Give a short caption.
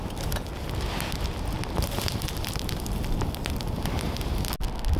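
Small wood campfire crackling and popping in irregular sharp snaps.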